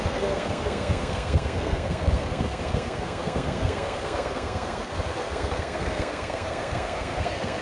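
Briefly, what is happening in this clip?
Creek water flowing steadily.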